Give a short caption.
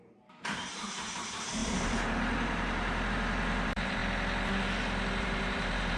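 Kubota LX3310 compact tractor's three-cylinder diesel engine being started.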